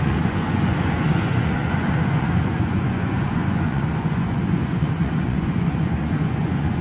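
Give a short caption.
Regional jet's rear-mounted turbofan engines on final approach, passing low overhead.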